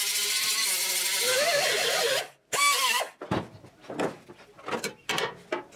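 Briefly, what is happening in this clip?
Wire wheel on a power tool scouring paint and rust off the car's sheet-metal body to expose spot welds.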